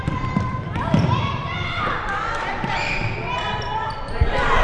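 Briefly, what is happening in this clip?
Sound of a basketball game in an echoing gymnasium: the ball bouncing on the hardwood floor under a steady mix of spectators' and players' voices.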